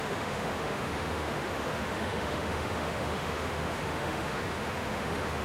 Τα Παπάκια, Πινδάρου, Ξάνθη, Ελλάδα - Park Nisaki/ Πάρκο Νησάκι- 11:00
River flow, people talking distant, rooster crowing.
12 May 2020, 11:00